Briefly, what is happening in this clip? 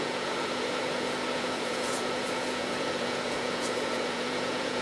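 Steady machine hum with an even hiss running throughout, with a dozen or so short, sharp clicks scattered through it.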